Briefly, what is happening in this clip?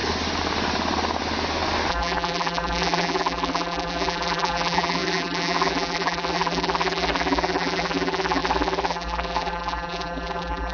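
UH-60 Black Hawk helicopter hovering close by: a loud, steady mix of rapid rotor chop and engine noise.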